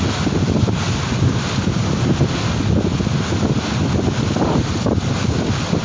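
Wind buffeting the microphone over the steady rush and splash of water along the hull of a boat under way.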